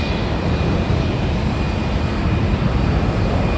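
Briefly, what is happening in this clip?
Jet airliner turbofan engines running steadily on approach and landing, a continuous rumble with a faint steady whine.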